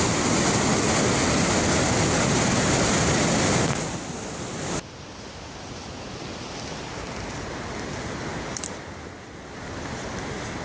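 Loud, steady rush of whitewater pouring through a rocky waterfall chute. About three and a half seconds in it falls away sharply to a much quieter, steady rushing hiss.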